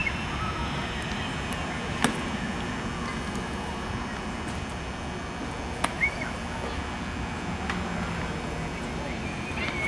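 Open-air ballfield ambience: a steady low rumble with a single sharp pop about two seconds in and a quick double pop about six seconds in, typical of a baseball smacking into a catcher's mitt.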